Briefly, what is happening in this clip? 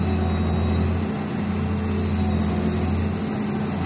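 Crane truck's engine running steadily.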